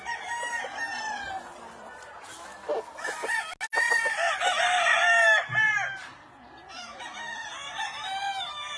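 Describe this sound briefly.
Many roosters crowing and clucking over one another, one crow after another.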